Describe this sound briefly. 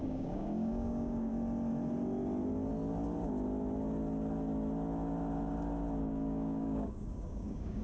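Twin-turbo Camaro drag car engine heard from inside the cabin. The engine revs and drops back.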